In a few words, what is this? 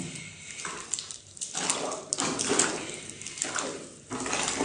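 stirring liquid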